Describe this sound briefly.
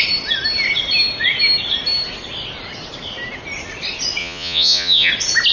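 Songbirds singing and chirping in repeated bursts of quick high phrases, with short gaps between them, over a faint steady background hiss.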